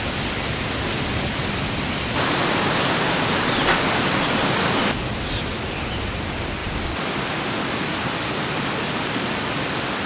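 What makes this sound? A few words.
stream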